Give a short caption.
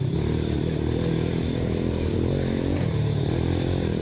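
Honda Win 125cc motorcycle engine running while the bike is ridden, its pitch rising and falling several times with the throttle.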